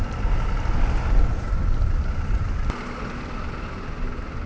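Wind buffeting the microphone of a bike-mounted action camera while cycling along a city street, a heavy fluctuating rumble that eases about three seconds in, with road noise underneath.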